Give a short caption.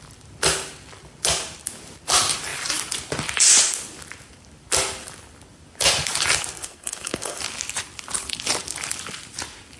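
Hands squeezing and pressing slime.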